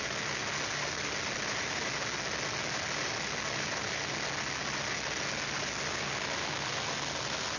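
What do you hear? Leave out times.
North American T-28C Trojan's Wright R-1820 nine-cylinder radial engine running steadily in flight, heard from inside the cockpit with a constant loud rush of air over the canopy.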